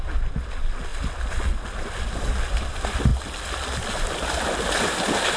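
Water splashing and churning as people wade and run through a shallow river, the splashing thickening toward the end, over a steady low rumble of wind on the microphone.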